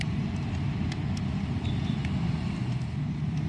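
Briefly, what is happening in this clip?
Hard plastic parts of a transforming toy car clicking as they are pressed and fitted together: half a dozen short, sharp clicks spread out over a steady low background rumble.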